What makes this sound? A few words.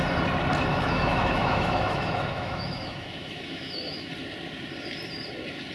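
diesel railcar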